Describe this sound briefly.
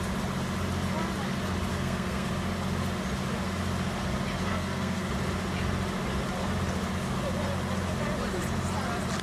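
A steady low engine-like hum runs throughout, under the indistinct chatter of a crowd of voices.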